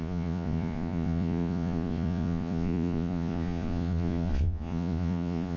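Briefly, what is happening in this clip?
A motor vehicle's engine running steadily, heard from inside a car's cabin.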